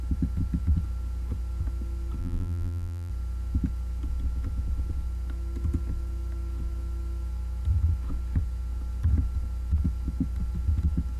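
Computer keyboard being typed on in short runs of taps, a run at the start and a longer one in the last few seconds, over a steady low hum.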